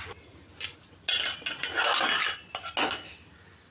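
A faint frying sizzle stops abruptly just after the start, then a steel spoon clanks and scrapes against a steel pot as cooked rice is scooped out into the kadai, in a handful of sharp knocks and one longer scrape.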